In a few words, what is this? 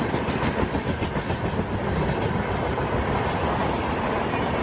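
passenger train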